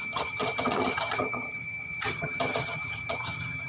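Wire whisk beating a wheat-flour and jaggery batter in a stainless-steel bowl: rapid ticking and clicking of the wires against the steel, busiest in the first second and a half, with one sharper click about two seconds in.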